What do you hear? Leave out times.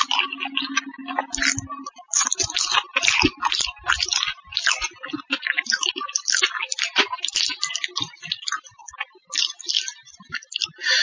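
Close-up eating sounds of rice, omelet and mashed potato being eaten by hand: many quick, irregular wet clicks and crunches of chewing and mouth noises. They come in busier spells.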